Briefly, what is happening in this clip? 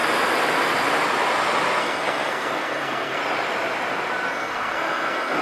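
Road traffic through a street intersection: motor scooters, cars and a bus drive past, their engines rising and falling in pitch.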